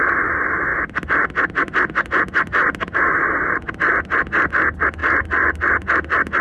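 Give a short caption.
Shortwave receiver in upper sideband giving a narrow, band-limited hiss of band noise.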